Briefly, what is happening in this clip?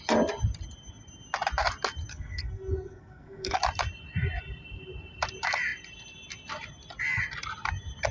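Plastic drone remote controller being handled: scattered clicks and knocks as its battery compartment is worked and batteries are fitted.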